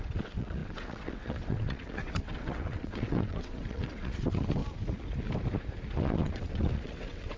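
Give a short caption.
Mountain bike descending a dirt forest trail: wind buffeting the camera microphone, with tyre noise and the bike's frame and parts rattling and knocking over bumps.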